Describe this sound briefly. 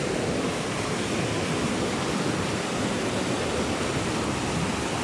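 Fast, muddy river rushing over rocks in a steady, unbroken stream of water noise.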